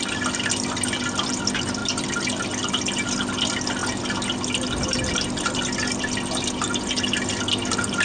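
Floating-tap fountain's stream of water falling into a galvanized metal bucket of water: a steady trickling splash with small drips, over a steady low hum.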